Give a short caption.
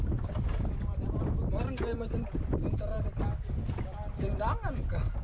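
Wind buffeting the microphone as a steady low rumble on open water, with people's voices talking on and off.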